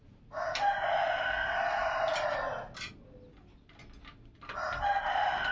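A rooster crowing twice, each crow lasting about two seconds.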